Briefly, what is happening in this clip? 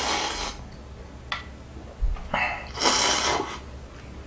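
Person slurping ramen noodles and broth from a small bowl held to the mouth: two long slurps.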